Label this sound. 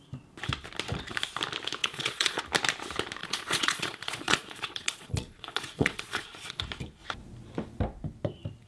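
glass jar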